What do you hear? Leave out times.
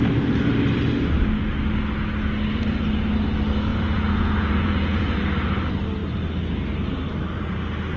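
John Deere tractor diesel engines running steadily under load while pulling ploughs through the soil.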